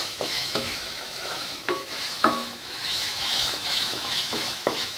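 Thick curdled milk mixture sizzling in a nonstick pan as a spatula stirs and scrapes it, cooking down so its remaining water boils off. A few sharp knocks of the spatula against the pan come through the steady sizzle.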